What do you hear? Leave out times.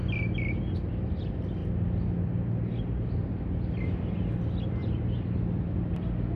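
Birds chirping in short, scattered calls over a steady low hum.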